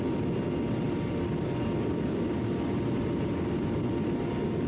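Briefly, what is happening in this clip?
Model airplane's motor and propeller running steadily in flight, heard from a camera mounted on the plane: a constant drone with a steady tone, mixed with rushing wind.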